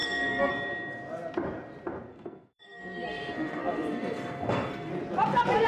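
Boxing ring bell struck twice, about three seconds apart, each strike ringing out with several steady tones that fade over a couple of seconds. Voices shout near the end.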